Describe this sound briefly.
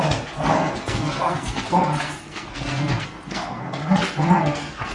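Dogs play-fighting, a Cardigan Welsh corgi puppy among them, giving a run of short barks and yips.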